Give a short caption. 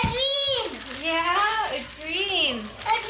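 Young children's high-pitched voices talking and exclaiming, at times several at once, with no clear words.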